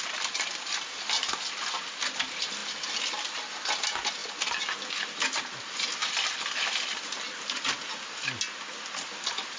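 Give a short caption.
Steady rain falling on a corrugated metal roof, with many scattered sharp clicks and light knocks on top.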